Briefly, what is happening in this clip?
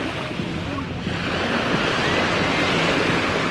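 Sea waves breaking and washing up a sandy beach, a steady hiss that swells and ebbs with each wave.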